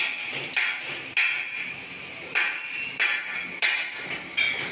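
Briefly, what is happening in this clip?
Metal striking metal.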